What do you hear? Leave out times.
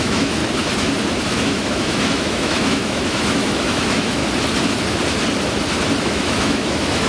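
Freight train of loaded open coal wagons behind an electric locomotive rolling past: a steady rumble of wheels on rail with a regular clickety-clack.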